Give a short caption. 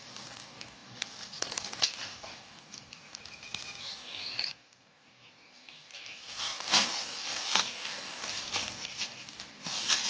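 Dry leaf litter and undergrowth rustling and crackling in irregular bursts as a tuber is dug out of the soil by hand and with a stick, with a bird chirping briefly now and then.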